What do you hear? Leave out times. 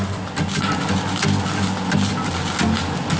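Irregular light clicks and taps of cooking oil being poured into a nonstick frying pan and spread with a wooden spatula.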